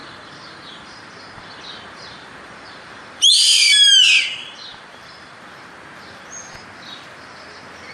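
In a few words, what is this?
caracara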